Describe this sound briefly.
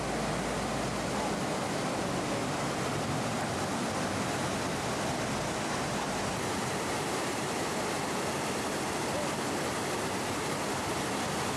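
Steady, even rush of river water pouring over a weir cascade.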